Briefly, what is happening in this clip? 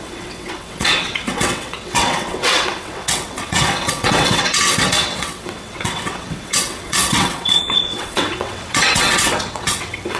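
Popcorn kernels popping in a covered stainless-steel saucepan.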